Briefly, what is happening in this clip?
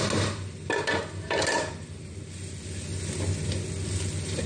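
Fried rice stir-frying in a large metal wok: a steady sizzle under the scraping and clicking of spatulas turning the rice against the pan.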